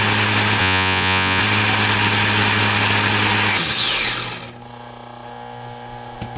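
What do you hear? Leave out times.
A 3D-printed supercharger and its planetary gearbox, belt-driven at high speed with worn bearings, running with a loud, steady whine and hum.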